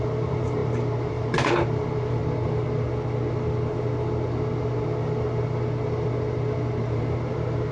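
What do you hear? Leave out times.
Steady hum of a room ventilation fan running.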